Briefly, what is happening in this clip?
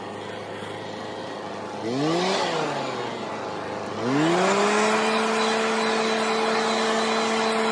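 Husqvarna backpack leaf blower's two-stroke engine running at full throttle while clearing grass clippings.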